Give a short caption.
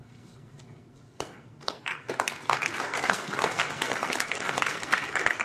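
Audience applauding.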